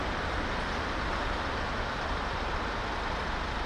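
Steady street noise: the low rumble of idling fire engines mixed with road traffic, with no distinct events.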